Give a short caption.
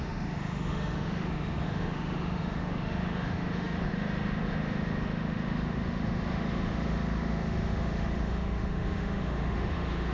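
Steady low hum of a running vehicle engine under even road noise while riding along.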